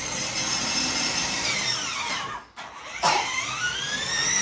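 Electric motors and gearbox of a battery-powered BMW ride-on toy car whining as it drives. The pitch falls as the car slows and cuts out briefly about halfway through. It starts again abruptly and loudly, then rises as the car speeds up.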